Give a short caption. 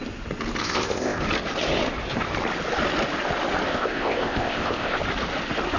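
Mountain bike riding along a river: a steady rushing wash of tyre and water noise with scattered small clicks and rattles.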